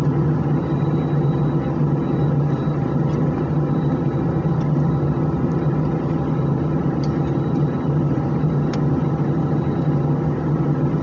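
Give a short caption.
Steady cabin hum inside an Airbus A319 holding on the runway, its engines idling, with a low even drone.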